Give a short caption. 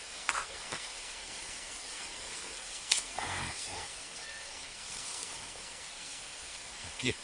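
A gloved hand scraping and digging in loose forest soil, giving a few faint scrapes and knocks over a steady background hiss.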